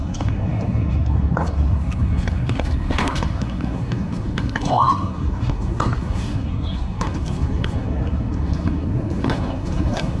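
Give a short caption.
Tennis balls being hit and bouncing on a court.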